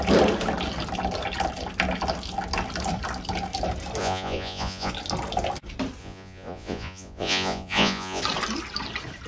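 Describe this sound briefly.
Hot soybean mash for tofu being ladled into a cloth straining bag over a bowl in a sink, the soy milk splashing and trickling through the cloth.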